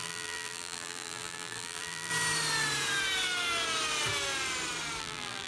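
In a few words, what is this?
joiner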